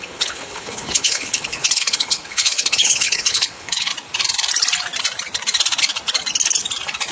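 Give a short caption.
A flock of budgerigars (parakeets) chattering and chirping all together in a busy, high twitter, with wings fluttering as they crowd onto a hand to feed.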